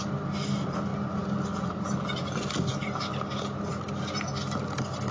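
Thin metal pry tool scraping and clicking along the edge seam of a Huawei Mate 30 Pro as it is worked in between frame and glass. The scrapes are short and scattered, with one sharper click about two and a half seconds in, over a steady low hum.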